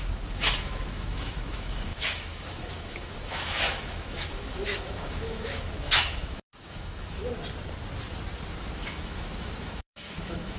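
A chorus of insects, crickets or cicadas, keeping up a steady high-pitched shrill over a low rumble, with a few short knocks now and then.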